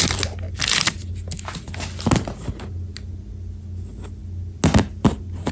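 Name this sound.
plastic bag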